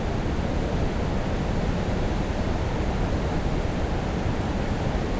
Uieum Dam after heavy rains
After several weeks of heavy rains. Uieum Dam perspectives (in order) downstream safety railing, downstream aspect, lamp post, upstream aspect, downstream aspect, upstream aspect.
강원도, 대한민국, August 2020